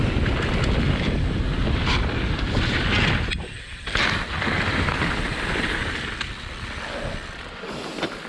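Wind buffeting the microphone and tyres rolling over a dirt trail as a Specialized Stumpjumper mountain bike rides a jump line, with sharp clicks and rattles from the bike. The rumble drops out briefly a little over three seconds in, then resumes and fades toward the end.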